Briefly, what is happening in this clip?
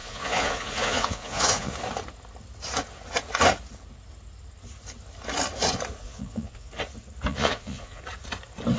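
Crinkling and rustling of a plastic ground sheet.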